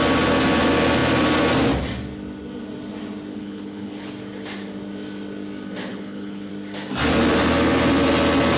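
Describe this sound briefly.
Industrial four-thread overlock machine stitching along a fabric edge in three runs.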